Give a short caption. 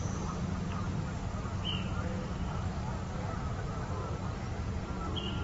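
Distant waterfowl honking and calling, with a handful of short, high bird calls, over a steady low rumble.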